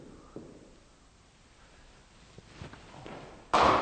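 A cricket bat striking a ball: one loud, sudden hit near the end, after a few faint taps.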